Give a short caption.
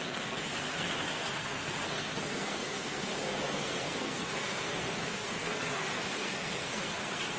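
Steady hiss and whir of automated syringe and blood-tube assembly machines running on a production floor.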